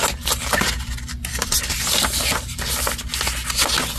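Pages of a handmade junk journal being turned by hand: stiff paper and card rustling and flapping, with irregular soft clicks and one sharper tap about four seconds in.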